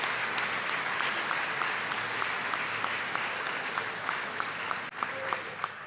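Audience applauding, with sharp, evenly spaced clicks about three a second standing out above the clapping. The applause eases off a little near the end.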